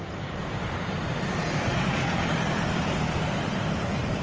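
Jet engines of a Boeing 737 rolling along the runway: a steady low rumble with a broad hiss, growing louder over the first two seconds.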